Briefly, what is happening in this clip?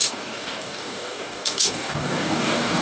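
Scattered sharp metal clicks and clinks as parts and tools are handled on a 6.0 L L98 LS V8 block with its heads off, ending with the lifter guide trays and lifters being lifted out of the valley.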